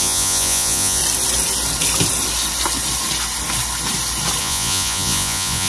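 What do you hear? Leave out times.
Kitchen faucet running a steady stream of water into a stainless steel sink while a kitten is bathed under it.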